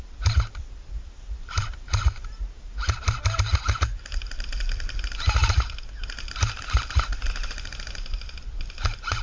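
Airsoft guns firing, single shots and short bursts, with a quick burst near the end.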